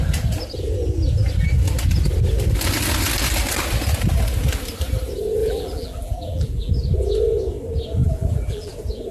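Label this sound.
pigeon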